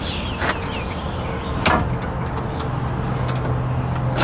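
A sharp clink of a metal hand tool against a car's front steering knuckle about two seconds in, with a few lighter clicks. A low steady hum starts partway through.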